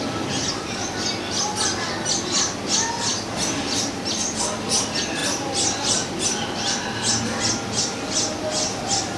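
Red-whiskered bulbul nestlings begging at the nest: a steady run of thin, high-pitched cheeps, about three or four a second, as the parent feeds them.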